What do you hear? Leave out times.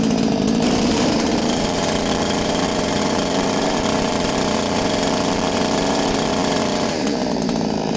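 58 cc two-stroke petrol chainsaw running unloaded, not cutting, just after being started.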